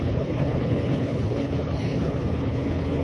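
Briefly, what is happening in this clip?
Pindad excavator's diesel engine running steadily under working load as it moves its boom and bucket, a constant drone with an unchanging hum.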